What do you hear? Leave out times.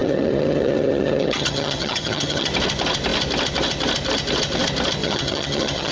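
Benchtop belt-driven power hammer: its electric motor runs steadily.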